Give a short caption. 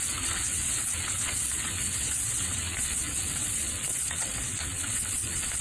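Steak pieces and a fried egg sizzling in a nonstick frying pan.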